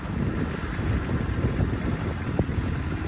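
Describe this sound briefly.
Truck-mounted forklift's engine running steadily while it carries a pallet of concrete blocks off a flatbed trailer.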